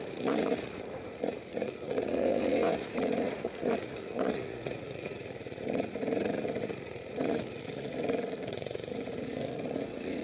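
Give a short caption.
Enduro motorcycle engine running on a rough dirt trail, its revs rising and falling over and over, with sharp knocks and rattles from the bike over the bumps.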